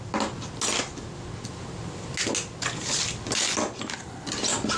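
Small metal camera parts and tiny screws clicking as they are picked up and set down, a dozen or so light, irregular clicks.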